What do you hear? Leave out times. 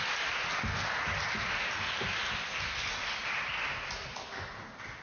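Audience applauding.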